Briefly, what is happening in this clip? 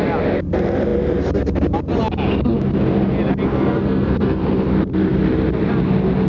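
Vehicle engines idling at a standstill, a steady low hum with broadband noise over it and faint voices in the background.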